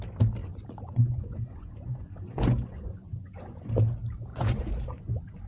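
A fishing boat drifting: a steady low rumble with water sloshing and slapping against the hull in short splashes, several times over a few seconds.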